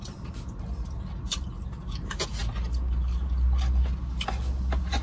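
Close-up chewing of a mouthful of food, with irregular wet mouth clicks and smacks, over a steady low hum.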